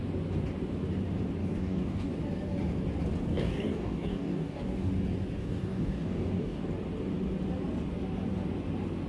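Ride noise inside a Mexico City light rail car running between stations: a steady rumble of wheels on the rails with a low hum. There is a sharp click about three and a half seconds in and another near the end.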